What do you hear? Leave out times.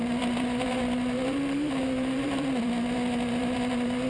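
Honda S2000 engine of a Fouquet four-wheel-drive off-road rally car, heard from inside the cockpit, held at high revs at full speed on a dirt track.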